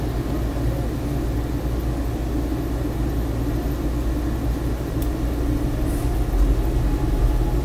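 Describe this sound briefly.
Steady low rumble and hum inside a SEPTA Market-Frankford Line subway car.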